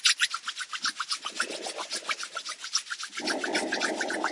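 Palms of two hands rubbed briskly together, a faint, even swishing of about eight or nine strokes a second. A soft steady rush joins for the last second or so.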